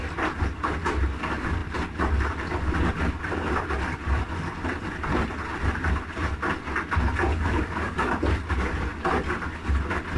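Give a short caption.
Haier I-Pro Series 7 (HW80-B14979) front-loading washing machine's drum turning during the wash, with a steady low motor hum under the irregular slosh and flop of wet clothes and soapy water tumbling inside the drum.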